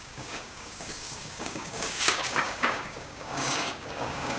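Wooden wall clock case being handled and turned over on a hard countertop: a run of short scrapes and knocks about two seconds in, and another near the end.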